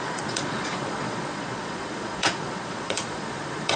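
Five small sharp clicks, two of them close together about three seconds in, as a craft tool and fingers pick the backing film off adhesive dots on a paper card.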